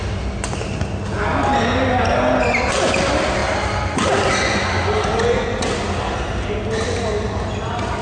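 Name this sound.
badminton racket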